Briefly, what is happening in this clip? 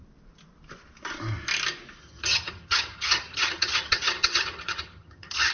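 Hand socket ratchet clicking in quick runs as bolts are backed out of the side rails of a stock Jeep TJ seat base: two long runs of rapid clicks with a short pause between.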